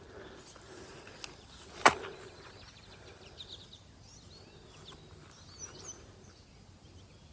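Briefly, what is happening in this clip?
Shovel scooping loose soil and dirt being tossed out of a dug pit: a few soft scraping scoops.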